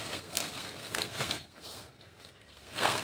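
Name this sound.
leaf rustling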